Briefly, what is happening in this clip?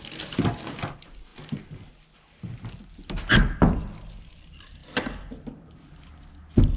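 Irregular knocks and thuds with small clicks between them, heard in a small room.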